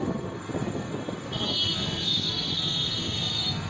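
Car road and engine noise heard from inside the cabin while driving, a steady low rumble. A high-pitched whine joins for about two seconds in the middle.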